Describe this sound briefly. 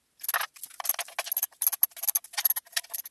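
Hand ratchet clicking in quick, uneven runs while the bolts of an oil pan are driven in around the engine block, with a few light metal clinks.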